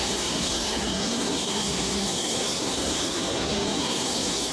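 Steady rushing noise of speedway ambience heard from the grandstands, strong in hiss, cutting off suddenly at the end.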